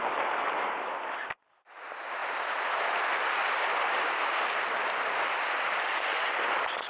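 Sea surf washing against a rocky shoreline, a steady hiss of breaking and foaming water. It cuts out briefly about one and a half seconds in and fades back up.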